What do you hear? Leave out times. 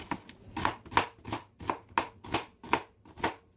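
Chef's knife slicing a red onion on a plastic cutting board.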